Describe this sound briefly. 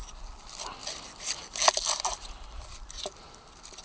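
Knife cutting and scraping on a wooden cutting board as raw beaver meat is sliced, an uneven run of scrapes and sharp clicks.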